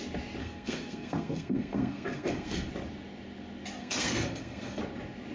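Oven door opened with a series of knocks and clicks, then a metal baking tray carrying a foil parcel slid into the oven, a brief loud scrape about three and a half seconds in.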